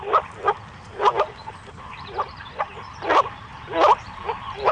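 Moor frog chorus played back from a phone recording through its small speaker: short hollow "bop" calls of the males, two to three a second at uneven spacing.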